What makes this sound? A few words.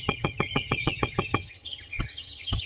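clicks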